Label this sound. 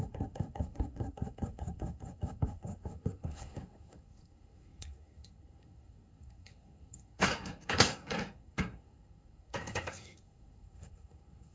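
coloured pencil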